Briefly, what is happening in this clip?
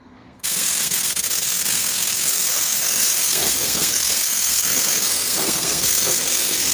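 Gravity-feed compressed-air paint spray gun spraying a thick coat at high pressure.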